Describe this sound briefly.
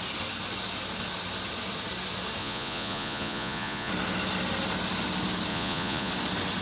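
Wheat thresher running steadily: a low engine hum under a broad rushing noise.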